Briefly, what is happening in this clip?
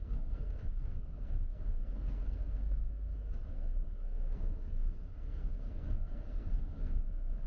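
A London double-decker bus running along the road, heard from on board: a steady low engine drone and road rumble. The engine note shifts a few times as the bus changes speed.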